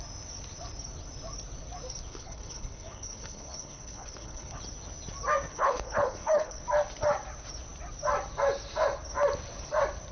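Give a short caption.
Insects trilling steadily at a high pitch.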